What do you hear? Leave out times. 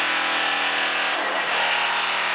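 Stock race car's engine running hard at speed, heard from inside the cockpit.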